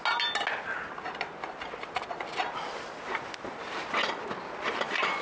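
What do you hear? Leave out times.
Metal tyre lever clinking against the spoked rim and tyre changer as the first bead of a knobby enduro tyre is levered onto the rim.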